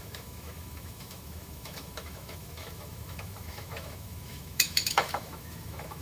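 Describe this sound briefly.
Scattered small plastic and metal clicks and taps from hands working inside an opened Epson L210 inkjet printer's mechanism.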